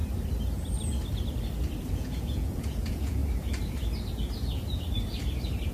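Outdoor background: a steady low rumble with faint birds chirping now and then.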